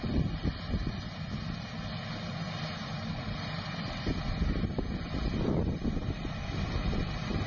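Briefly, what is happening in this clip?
Maxxi Bimo NDR 102L rice combine harvester running as it cuts standing rice, its engine and threshing machinery getting louder as it comes closer. Wind buffets the microphone.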